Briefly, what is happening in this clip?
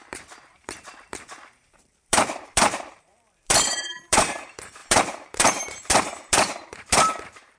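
Glock 19 9mm pistol firing quick strings of shots at steel targets, the hits ringing out as metallic clangs.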